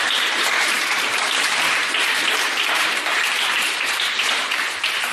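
Audience applauding: dense, continuous clapping that begins to taper off near the end.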